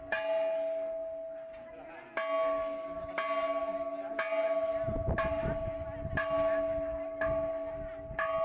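Large brass hanging temple bell struck over and over, about once a second after a short pause near the start. Each stroke rings on and overlaps the next, so the bell's tone never dies away.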